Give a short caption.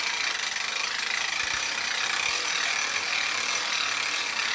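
Hand-crank winch on a Black Ice Deluxe snowmobile lift ratcheting steadily as it is cranked to raise a 1988 Ski-Doo Tundra.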